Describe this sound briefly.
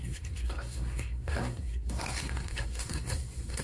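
Glossy trading cards, some in plastic penny sleeves, being flipped and shuffled by hand: a run of short, irregular scrapes and plastic crinkles with small clicks.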